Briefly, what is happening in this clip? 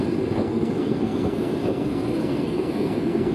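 Passenger coaches of an arriving train rolling past a station platform: steady rumble of steel wheels on the rails, with a clickety-clack of wheels over the rail joints.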